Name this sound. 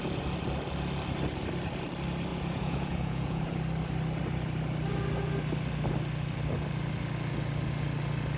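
motorcycle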